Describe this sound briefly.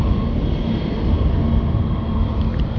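Wind buffeting the microphone: an uneven low rumble that swells and eases, with a faint steady hum underneath.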